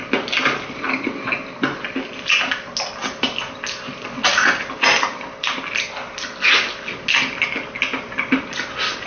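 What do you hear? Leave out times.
Close-up eating sounds of sauce-coated fried chicken: chewing with many small crunches, wet smacks and clicks.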